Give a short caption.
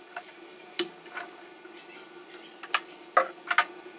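Light, irregular clicks and ticks from a nonstick frying pan on a portable gas stove as a little cooking oil goes into the pan and is swirled round, over a faint steady hum.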